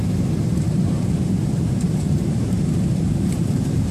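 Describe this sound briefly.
Cabin noise of a Boeing 777-300ER in flight, heard from a window seat over the wing: a steady low rumble of engines and rushing air. It stays even throughout, on the descent towards landing.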